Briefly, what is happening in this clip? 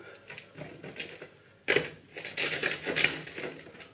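Kitchen knife sawing through the crisp crust of a baked baguette.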